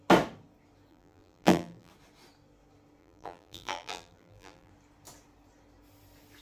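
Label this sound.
knife chopping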